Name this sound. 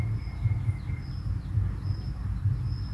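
bird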